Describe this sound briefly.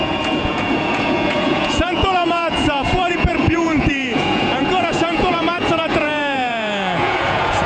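Indoor basketball game sound: steady crowd noise and voices in the gym, with sneakers squeaking on the hardwood floor in quick bursts and the ball bouncing.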